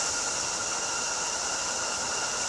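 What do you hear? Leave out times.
Roundhouse Katie live-steam garden locomotive standing in steam and hissing steadily, with a thin steady high tone running through the hiss.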